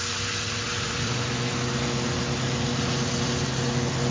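Food sizzling as it fries in a pan, a steady hiss, with a steady low mechanical hum underneath that gets stronger about a second in.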